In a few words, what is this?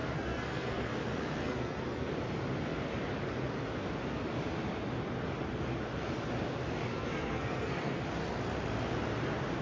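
dirt bike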